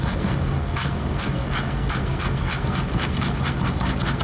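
Ink pen scratching across paper in quick, short hatching strokes, about four or five a second, laying down a layer of shading. Faint.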